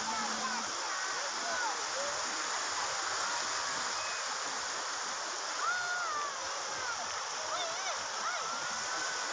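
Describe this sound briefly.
Many water jets of a lake fountain shooting up and falling back, a steady rush and splash of water. Overlapping chatter from a crowd of onlookers runs under it.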